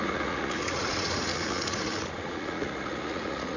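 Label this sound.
drill press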